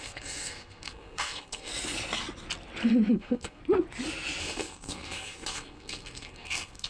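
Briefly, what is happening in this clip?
Two people eating Maggi instant noodles: slurping and chewing, with many small clicks of spoons and forks against plates.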